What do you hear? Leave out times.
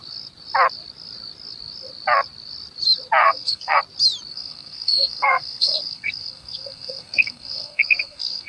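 Female common quail calling.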